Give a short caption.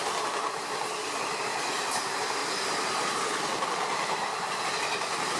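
A passenger train passing at speed, its wheels clicking over the rail joints.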